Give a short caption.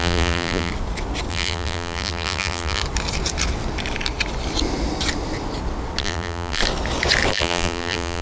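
Small clicks and rustling handling sounds.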